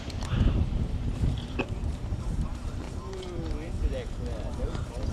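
Wind rumbling on the microphone, with the tail of a rocket motor's burn cutting off right at the start. Faint distant voices come in around the middle, and there is a single sharp click about one and a half seconds in.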